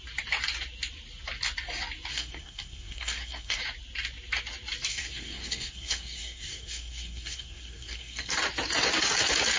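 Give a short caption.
Small plastic packaging handled by hand: faint scattered clicks and rustles.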